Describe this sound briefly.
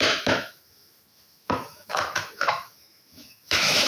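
A spoon stirring a gritty mix of sugar and coconut oil in a bowl: a dense crunchy scraping with clinks of the utensil against the bowl.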